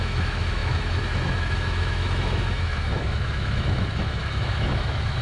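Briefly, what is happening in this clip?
Motorcycle engine running steadily at road speed, heard from the moving bike with wind rushing over the microphone.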